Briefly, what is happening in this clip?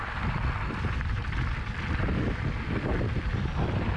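Wind rushing over the camera microphone as a mountain bike descends at speed, with the knobby tyres rolling over loose dirt and rock and frequent short knocks and rattles from the bike over the bumps.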